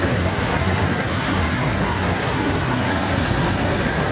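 Steady drone of finishing-floor machinery with a low hum, and a short high hiss of a stain-removal spotting gun spraying about three seconds in.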